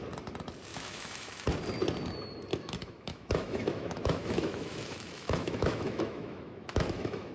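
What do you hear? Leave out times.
Fireworks going off.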